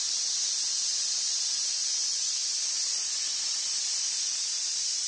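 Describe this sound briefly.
Pressure cooker venting steam on a gas stove.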